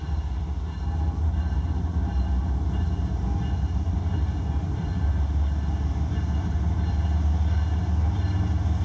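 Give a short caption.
Three GE ES44C4 diesel locomotives getting a freight train under way after a hold, their deep engine rumble swelling steadily louder as they come closer.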